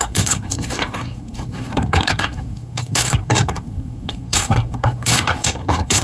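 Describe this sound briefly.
Plastic LEGO pieces clicking as they are pulled apart and dropped, clattering onto a pile of loose bricks in scattered clusters of sharp clicks.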